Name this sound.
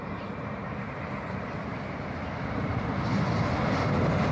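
semi-truck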